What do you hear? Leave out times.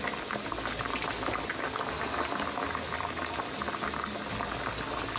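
A pot of sancocho stew at a rolling boil, bubbling steadily.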